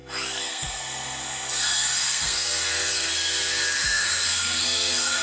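Circular saw spinning up and cutting through plywood, a steady dense blade-and-wood noise for several seconds that winds down near the end.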